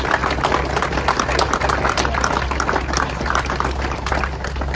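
Crowd applauding, the clapping thinning out near the end.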